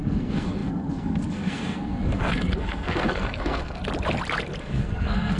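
Wind rumbling on the microphone aboard a plastic fishing kayak at sea. Short clicks and knocks of things handled on the hull come and go, thickest around the middle.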